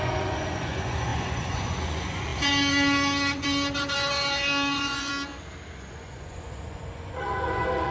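A semi truck's air horn blasts for about three seconds, followed near the end by two short horn toots, over the low rumble of diesel truck engines.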